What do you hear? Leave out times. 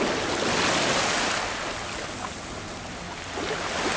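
Sea surf.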